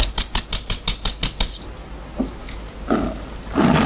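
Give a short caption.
Stainless fine-mesh sieve shaken over a glass bowl to sift cake flour.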